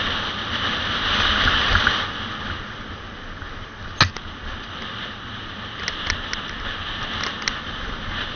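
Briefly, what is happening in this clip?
Riding noise on a rough dirt trail.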